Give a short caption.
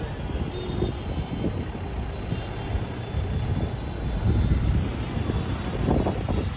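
Busy road traffic heard from inside a moving vehicle: a steady engine and road rumble, with vehicle horns honking several times, some of them short toots.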